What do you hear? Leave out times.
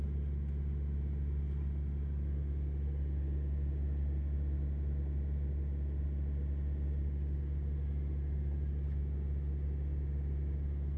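Steady low hum of an idling diesel truck engine, not the one being worked on. A few faint clicks come through it.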